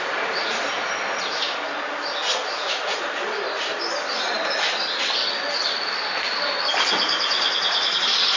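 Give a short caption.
Small birds chirping.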